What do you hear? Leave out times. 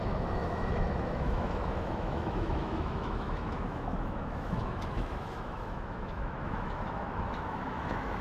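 Wind buffeting a bicycle-mounted camera's microphone while riding along a city street, with steady low road rumble.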